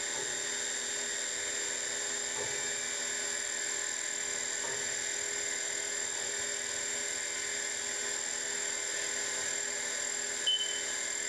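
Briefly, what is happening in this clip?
Haas TM-1 toolroom mill's spindle running free, not cutting: a steady high-pitched whine.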